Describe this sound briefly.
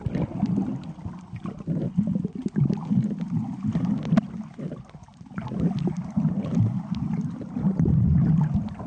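Muffled underwater sound from a submerged camera.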